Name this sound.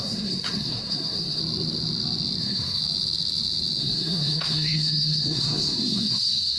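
insects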